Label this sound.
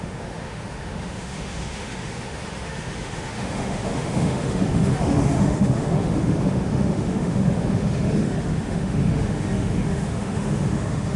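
thunderstorm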